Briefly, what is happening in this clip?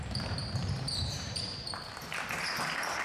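Basketball being played on a hardwood court in a large sports hall: short squeaks of sneakers on the floor and the thud of a dribbled ball.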